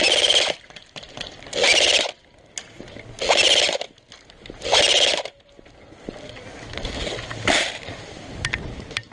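Airsoft light machine gun replica firing five short bursts, each a rapid rattling buzz, about one every second and a half. Then rustling, with a sharp knock about seven seconds in and a couple of light clicks.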